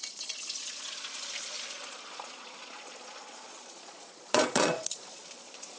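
Beaten eggs sizzling in hot grapeseed oil in a nonstick frying pan. The sizzle starts as the eggs hit the oil and then holds steady. A brief loud clatter of dishes comes about four and a half seconds in.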